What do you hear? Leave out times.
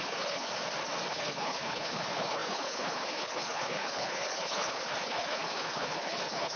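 Airbus A330's jet engines running steadily: an even rushing hiss with a faint steady whine through it.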